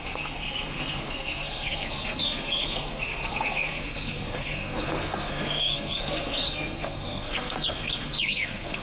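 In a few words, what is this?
birds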